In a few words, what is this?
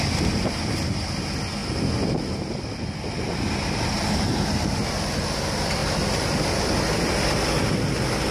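fire engine pump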